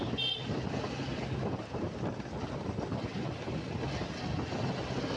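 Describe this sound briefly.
Motorcycle riding in slow street traffic: steady engine and road noise.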